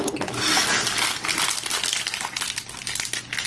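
Plastic packaging crinkling as it is handled: a dense crackle that thins to scattered crinkles about three seconds in.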